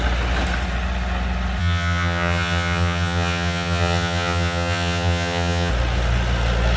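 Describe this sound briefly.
Heavy diesel engine of earthmoving machinery running steadily, a loud, continuous low drone.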